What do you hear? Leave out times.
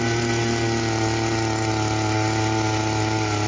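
Small two-stroke petrol earth auger running at high speed while drilling into very hard, dry soil.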